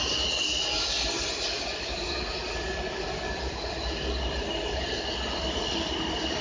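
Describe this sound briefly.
Washington Metro train rolling along a station platform: a steady low rumble with a high, steady squeal from the wheels and a few brief clacks.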